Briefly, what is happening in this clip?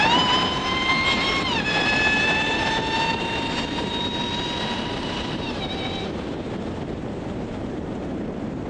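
Supercharger whine from a Dodge Hellcat's supercharged 6.2-litre HEMI V8 at speed.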